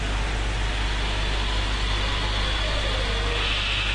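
Steady background hiss with a low electrical hum from the recording microphone, with no distinct events: room tone.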